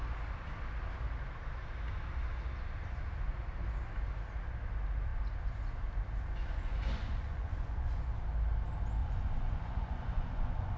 all the mornings of the ... - aug 5 2013 monday 07:26